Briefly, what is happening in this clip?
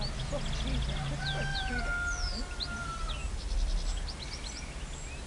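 Outdoor ambience: small birds chirping over and over above a low steady rumble.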